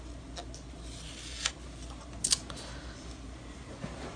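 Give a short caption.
A few light clicks and taps from handling a paper planner and sticky notes, the loudest a quick double tap, over a low steady hum.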